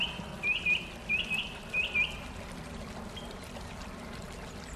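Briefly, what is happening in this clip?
A songbird singing short series of four or five quick downslurred chirps, repeated a few times, with a few higher chirps between, over a steady rushing background noise.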